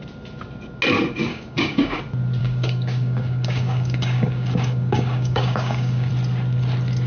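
Hands and a spoon stirring a dry gluten-and-oat mix in a stainless steel bowl, with scattered clicks and scrapes against the metal. A steady low hum starts about two seconds in.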